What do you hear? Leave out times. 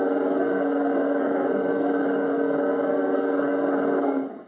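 ESU sound decoder in a gauge 1 BR 110 electric locomotive model playing a steady electric-locomotive hum of several fixed tones while the model stands still.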